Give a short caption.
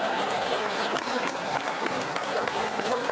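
Audience laughing, clapping and chattering, a steady crowd reaction filling a large hall.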